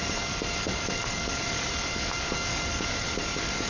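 Marker writing on a whiteboard: a string of light, irregular ticks as the tip strikes and lifts, over a steady electrical hum and hiss.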